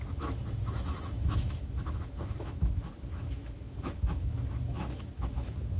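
Benu Talisman fountain pen with a broad nib writing on paper: faint, short scratchy nib strokes in an irregular run as the letters are formed.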